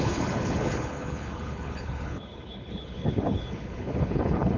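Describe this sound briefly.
Farm tractors driving past in a convoy, their diesel engines running loudly.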